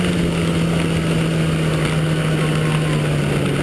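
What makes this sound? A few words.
snowmobile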